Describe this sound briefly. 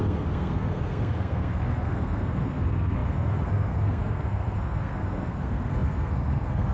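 Steady low rumble of a freight train hauled by EMD GP-series diesel locomotives.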